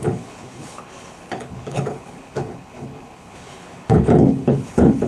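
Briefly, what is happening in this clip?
Scattered light clicks and knocks as a Moen 1225 cartridge is worked by hand in the shower valve body, its stem pumped and turned to seat the retaining clip.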